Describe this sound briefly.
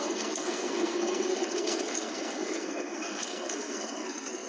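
Ride-on miniature railway train running along its track, a steady rumble of small wheels on the rails that fades as it slows.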